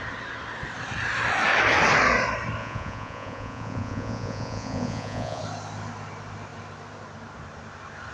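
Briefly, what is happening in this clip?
Cars passing by on a highway, three separate pass-bys of tyre and engine noise.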